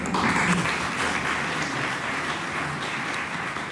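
A roomful of people applauding, starting just after the beginning and holding steady, easing a little toward the end.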